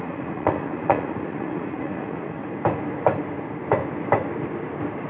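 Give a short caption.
Indian Railways passenger coaches rolling past a platform: a steady rumble and hum, with the wheels clacking over rail joints in pairs.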